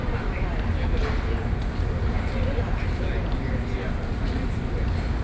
Night park, Dogs barking, Women chatting voices, Traffic Sound
Please turn up the volume a little. Binaural recordings, Sony PCM D100+ Soundman OKM II
15 April 2014, 21:38